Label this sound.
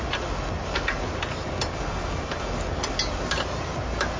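spanner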